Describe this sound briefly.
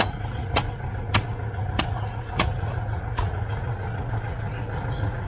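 Heavy cleaver chopping the husk of a young green coconut.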